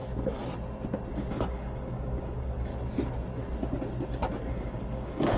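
Handling noise from a small cardboard shipping box being opened: scattered small clicks, taps and rustles, with one louder, brief rip or rustle near the end, over a steady low hum.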